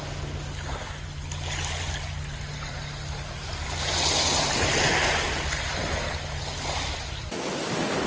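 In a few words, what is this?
waves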